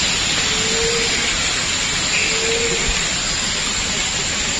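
Steady outdoor hiss with a short, low, slightly rising note heard twice, about two seconds apart.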